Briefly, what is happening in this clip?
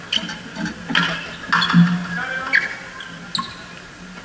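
Frontenis balls struck by racquets and hitting the fronton's wall and floor: an irregular run of sharp, short knocks, about seven of them, some ringing briefly after the hit.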